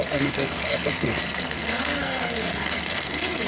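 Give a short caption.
Old treadle sewing machine converted for al aire embroidery, running fast: a rapid, steady clatter of needle strokes as the hooped fabric is guided under the needle.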